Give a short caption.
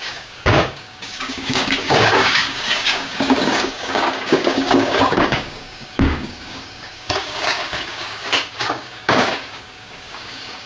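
Corrugated cardboard shipping box being opened by hand: flaps pulled and bent back, with scraping and crinkling cardboard, and several sharp knocks as the box and the puzzle box inside are handled.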